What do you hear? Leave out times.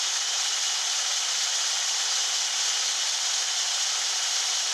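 Vertical band sawmill blade cutting lengthwise through a large log: a loud, steady sawing noise without a break.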